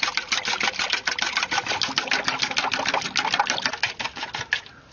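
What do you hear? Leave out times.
Eggs being beaten fast by hand with a metal utensil in a bowl.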